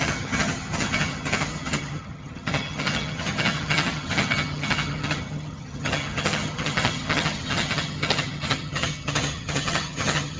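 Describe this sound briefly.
Freight train of tank cars rolling past, steel wheels clacking rapidly over the rail joints and the diamond crossing over a low rumble.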